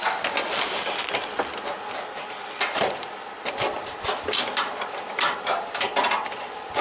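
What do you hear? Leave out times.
Irregular clicks, taps and rattles of hands handling wire connectors and the plastic and sheet-metal parts inside an opened-up dryer.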